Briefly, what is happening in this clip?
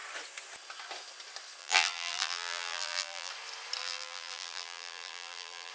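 Warehouse loading noise: a steady mechanical hum under scattered knocks, clanks and scrapes of pallets and cartons being moved.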